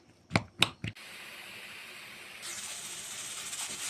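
Three sharp clinks of kitchenware, then a steady hiss of steam from cooking rice. The hiss grows louder and higher about two and a half seconds in.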